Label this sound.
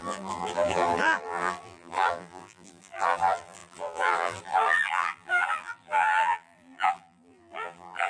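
dog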